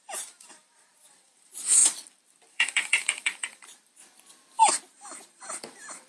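African grey parrot making short clicks and rough, growly squawks in irregular bursts, with a quick run of clicks about two and a half seconds in and a sharp squawk about four and a half seconds in.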